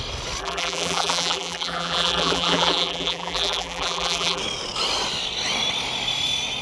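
HPI Jumpshot ST Flux RC truck driving on rough asphalt on a 2S battery, its brushless motor whining under tyre noise. The whine rises and falls and is loudest as the truck passes close, about one and a half to two and a half seconds in.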